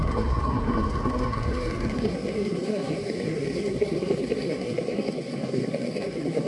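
A steady mechanical running sound, an engine-like rattling clatter. A low hum and a held tone underneath it fade out about two and a half seconds in.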